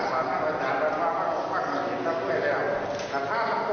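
A monk's voice speaking into a microphone, delivering a sermon in a steady unbroken flow.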